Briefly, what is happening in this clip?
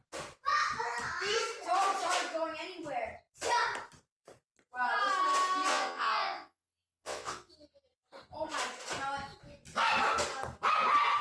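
A boy's voice talking and exclaiming in bursts, too unclear to make out, with a few sharp smacks in between.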